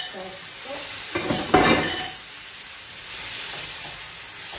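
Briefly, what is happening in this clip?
Chopped fresh tomatoes tipped into an aluminium frying pan of hot oil with browning garlic and onion.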